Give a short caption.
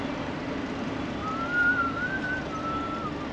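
Cat C15 diesel engine of a 2001 Peterbilt 379 running steadily.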